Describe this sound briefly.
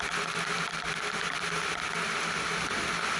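Steady rain: a dense patter of drops on the greenhouse covering and the potted plants over a constant hiss, with a faint steady tone running underneath.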